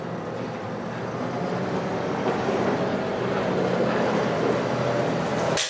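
Large farm tractor's diesel engine running steadily as the tractor comes closer, growing louder over the last few seconds. Near the end it cuts off abruptly and a few metallic clinks follow.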